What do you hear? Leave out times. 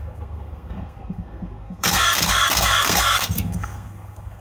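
Canon EOS-1 film SLR firing in continuous drive.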